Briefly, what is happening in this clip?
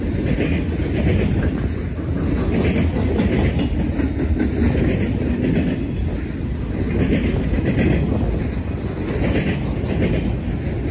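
Freight train cars rolling past at speed: hoppers and autoracks. A steady rumble of steel wheels on rail.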